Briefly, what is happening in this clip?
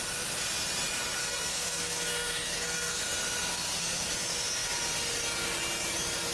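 A sawmill's large circular head saw running with a steady hum.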